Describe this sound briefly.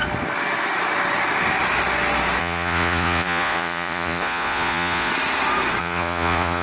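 Heavy diesel earth-moving machinery running steadily under load.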